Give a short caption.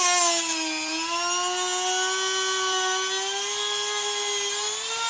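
Dremel rotary tool with a cut-off wheel cutting into an ATV tire beside the rim to get a stuck bead off.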